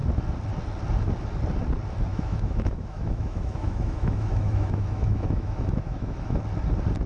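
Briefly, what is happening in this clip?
Wind buffeting the microphone of a bike-mounted GoPro on a moving road bicycle: a loud, steady low rumble.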